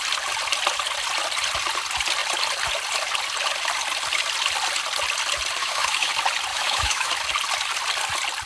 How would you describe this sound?
Small Water Spring
creek, nature, spring, water